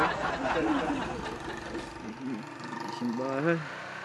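A man's voice humming and laughing, with a motorcycle's engine and road noise underneath that drops away about two seconds in.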